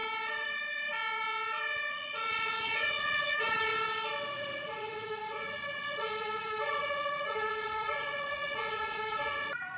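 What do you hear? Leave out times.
German two-tone fire brigade sirens (Martinshorn) from a convoy of fire engines passing one after another, each siren swapping steadily between a low and a high note. The pitch pair changes a few times as one vehicle's siren gives way to the next, and at times two sirens overlap.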